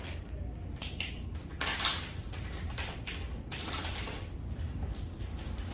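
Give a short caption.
Dog crunching and chewing treats in the base of a plastic pet carrier, a run of irregular crisp crunches.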